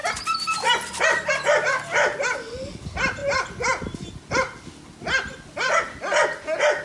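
A dog barking and yipping in quick, high-pitched calls, two or three a second, broken by a couple of short pauses.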